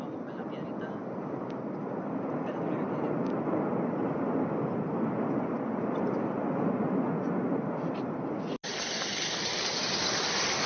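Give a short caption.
Steady rumbling roar of the erupting Cumbre Vieja volcano on La Palma, an even noise without pitch.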